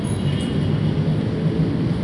Giardino Garibaldi, Palermo - Wildways Residency Walk Score 3
A section of audio was taken at this location in response to an experimental score provided by Sofie Narbed as part of the Wildways: People Place and Time online residency; "Take your attention to the surfaces that surround you, their spread and lines and textures. Mould your body to a surface. You could stand or lie or go upside-down or roll maybe. Try and stay connected with the surface for a few minutes if you can. What are things like from here?". The recording was taken from a position with my back pressed against the bark of a tree and the microphones placed on the bark of the tree at ear height. Ambient recording at this location using a Zoom h5 and a matched pair of Clippy EM272 high sensitivity omni-directional low noise microphone's.